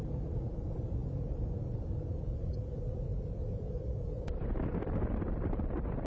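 Deep, continuous rumble of a nuclear explosion that starts suddenly. About four and a half seconds in it gives a sharp click and turns harsher and more crackling.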